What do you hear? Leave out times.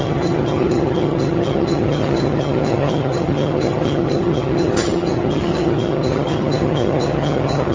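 Diesel railcar standing at a station platform with its engine idling steadily and a held mid-pitched tone.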